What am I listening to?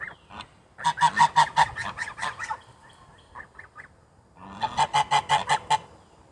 Sound effects > Animals
Waterfowl - Three Geese Honking; Buff Gander, Chinese Goose, and Hybrid Gosling
Three geese that were honking in a pen.
goose, chinese-goose, buff-goose, gosling